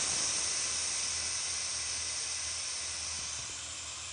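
Compressed air hissing out of the pneumatic actuator of a Definox mixproof valve as it vents and the valve stem moves, a bright hiss that fades gradually.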